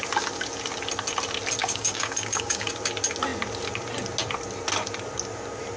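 Hot frying oil crackling and popping around a panko-breaded cheese stick just lifted from the deep-frying pot in a wire mesh strainer. The pops come irregularly, thickest in the middle and thinning out near the end.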